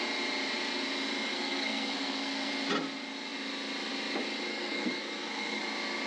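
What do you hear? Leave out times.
Electric belt sander running steadily against fibreglass, grinding back the gelcoat along a bonded hull seam.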